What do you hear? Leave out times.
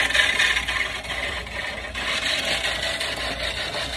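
Manual push reel mower, its spinning reel blades cutting grass as it is pushed across the lawn. The sound swells and fades as the mower comes near and goes away.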